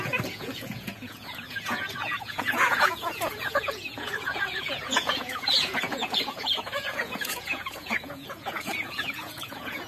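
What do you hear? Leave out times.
A large flock of chickens clucking without pause as they feed, with many short clicks among the calls.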